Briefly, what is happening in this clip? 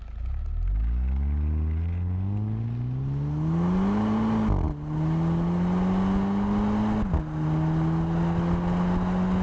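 A 2012 VW GTI's stock 2.0-litre turbo four-cylinder exhaust, picked up at the rear hatch, pulls away from a stop and accelerates hard through the gears.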